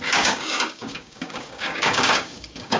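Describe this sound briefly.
Irregular plastic and metal clicks and rattles of cables and green plastic parts being handled and pulled inside a Dell OptiPlex GX280's steel desktop case, with short pauses between.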